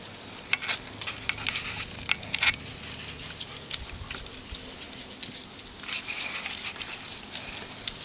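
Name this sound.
footsteps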